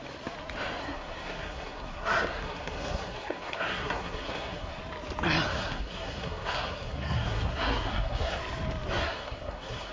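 A mountain bike rolling over a loose gravel track: tyre crunch and rattle from the bike, with rumbling wind on the camera microphone that builds in the second half. A few sharper knocks come over bumps, and a thin steady whine runs underneath.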